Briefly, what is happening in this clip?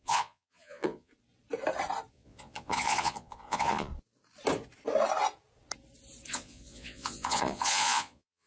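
Clay bead bracelets and clear plastic containers being handled: a string of short clacks and rustles at irregular intervals, with brief silences between.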